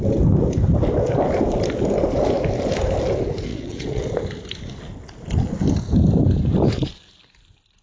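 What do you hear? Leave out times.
Riding a mountain bike on a dirt trail: a loud low rush of wind on the microphone with tyre noise and scattered rattling clicks from the bike.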